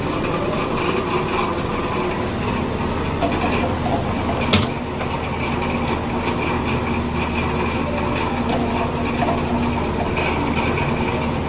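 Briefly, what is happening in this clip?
A steady low mechanical hum and rumble, like a running engine or machine.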